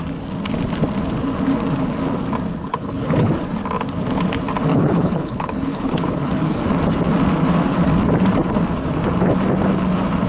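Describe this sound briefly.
Bicycle riding over a bumpy dirt forest trail, heard from a camera mounted on the bike: a constant rumble of tyres, frame vibration and wind on the microphone, with irregular knocks and rattles as the wheels hit bumps.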